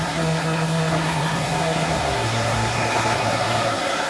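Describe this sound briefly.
Industrial machine running with a steady hum.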